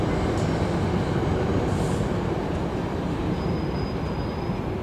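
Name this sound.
train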